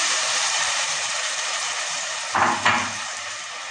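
Tomato juice hitting the hot ghee, onion and garlic in an aluminium pot, sizzling loudly at first and dying down as the pour ends. A couple of short knocks come about two and a half seconds in.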